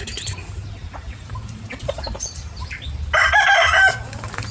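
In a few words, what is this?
animal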